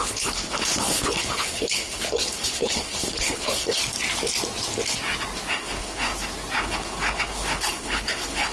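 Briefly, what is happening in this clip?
Golden retriever mother and her puppy play-wrestling: quiet panting and mouthing.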